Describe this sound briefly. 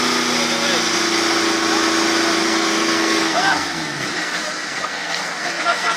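Off-road buggy's engine revving hard in deep mud.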